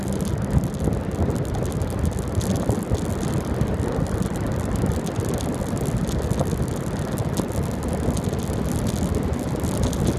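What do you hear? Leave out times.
Wind buffeting a phone's microphone on a moving bicycle, a steady low rumble, with scattered small rattles and clicks from the bike riding over the pavement.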